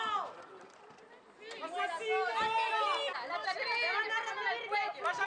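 A crowd shouting, many raised voices overlapping at once, with a short lull between about a half and one and a half seconds in before the shouting picks up again.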